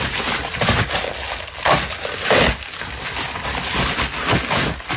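A padded plastic mailer being torn open and handled, crinkling throughout, with a few louder rips and crackles around two seconds in and again later.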